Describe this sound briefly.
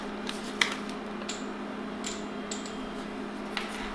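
Steady electrical hum from a bench-powered analog servo unit running on a 400 Hz, 115 V AC supply, with scattered sharp clicks as banana-plug test leads are pulled and plugged in. No servo motor is heard running: the magnetic-amplifier servo is not responding to its input.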